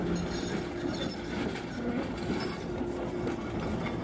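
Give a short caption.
SEPTA Kawasaki trolley running slowly past close by, with a steady electrical hum, wheels ticking over the rail joints, and wavering wheel squeal on the curve.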